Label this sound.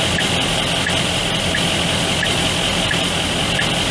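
turn signal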